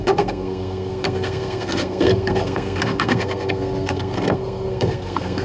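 Pencil scratching on a wooden board in short, irregular strokes, marking out the outline for an outlet cut-out.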